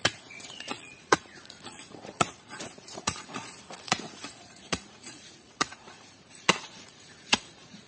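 Garden hoes chopping into the ground while digging holes: about a dozen sharp strikes, roughly one a second.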